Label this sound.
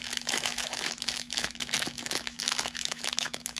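plastic wrapper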